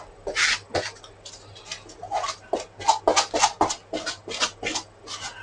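Contact adhesive being spread over a flat board with a small hand-held spreader: a series of short scraping, rubbing strokes, coming faster and closer together in the middle.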